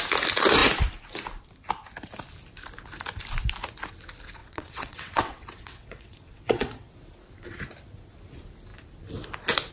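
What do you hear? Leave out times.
Crinkling and crackling of a plastic piping bag and thin clear plastic containers handled as soft clay is squeezed and pulled out of them.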